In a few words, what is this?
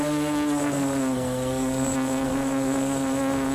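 drone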